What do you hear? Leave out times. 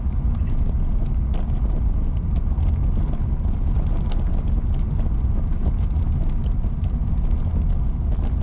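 Steady riding noise from an early-1970s Peugeot UJ-10 ten-speed road bicycle under way: wind rumble on the camera and tyres rolling on pavement, with scattered light clicks.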